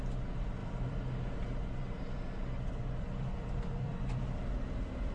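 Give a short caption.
John Deere 5100M tractor's four-cylinder diesel engine running steadily.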